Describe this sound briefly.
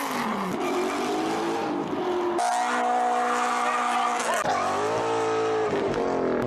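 A quick-cut montage of car engines and exhausts: revs rising and falling and cars accelerating and passing, joined by abrupt cuts.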